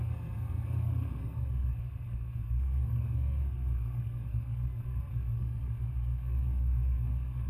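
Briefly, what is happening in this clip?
Pickup truck engine running close to a hood-mounted camera.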